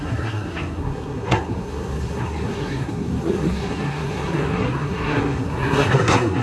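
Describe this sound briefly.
Cat tracked excavator's diesel engine running steadily as it digs.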